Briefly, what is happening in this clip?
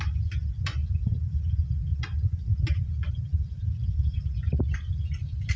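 Metal spatula scraping and knocking against a large aluminium wok as food is stirred in it: irregular sharp clicks over a steady low rumble.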